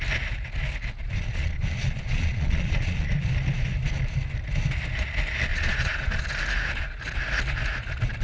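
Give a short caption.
Wind buffeting the action camera's microphone in a heavy, fluttering rumble, over the hiss and churn of hot-tub jets bubbling the water.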